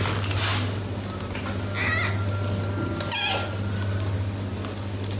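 Newborn kittens mewing while nursing: two short, high-pitched mews about two and three and a half seconds in, the second wavering, over a steady low hum.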